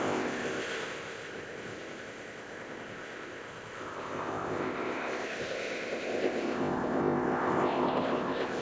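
Ocean surf breaking and washing up the beach, swelling twice and easing back near the end.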